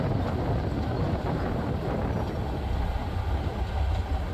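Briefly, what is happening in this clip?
Komatsu crawler bulldozer working: the diesel engine runs steadily under load while the steel tracks clank and rattle.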